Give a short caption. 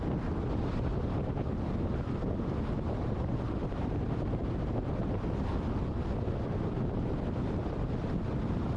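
Steady rush of wind and road noise from a car driving, with wind buffeting the microphone.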